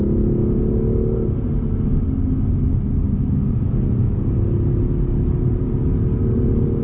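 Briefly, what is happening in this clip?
BMW M2 CS's twin-turbo straight-six heard from inside the cabin, driven hard on track.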